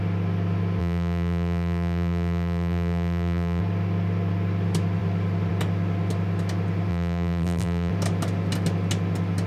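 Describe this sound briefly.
Microwave oven running with a steady low hum.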